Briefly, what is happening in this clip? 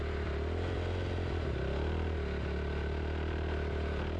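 Suzuki RM-Z250 motocross bike's single-cylinder four-stroke engine running as it rides a dirt trail, picked up by a camera mounted on the bike.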